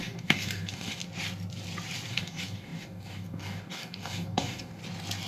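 Oat and mashed banana dough being stirred in a plastic bowl: faint scraping and a few light taps, over a steady low hum.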